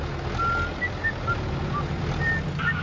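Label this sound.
tractor engine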